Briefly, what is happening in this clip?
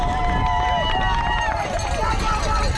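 Spectators at the trackside shouting long, drawn-out cheers as a downhill mountain bike passes, several voices overlapping, over a steady low rumble.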